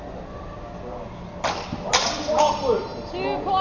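Two quick swishes of a long weapon cut through the air about half a second apart, with voices starting just after.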